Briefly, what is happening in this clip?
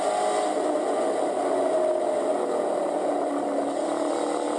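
Pure stock race car's engine heard from inside the cockpit, revving up along the straights and easing off for the turns.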